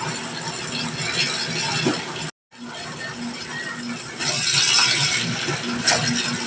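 Dough roller running, its steel rollers turning with a steady pulsing mechanical hum and scattered clicks as bread dough is fed through and sheeted. The sound cuts out for a moment a little over two seconds in, and it grows louder and fuller about four seconds in.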